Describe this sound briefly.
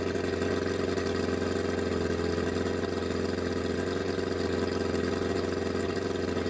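Mercury 50 hp two-stroke outboard motor running steadily out of the water on its trailer, just started after two years in storage.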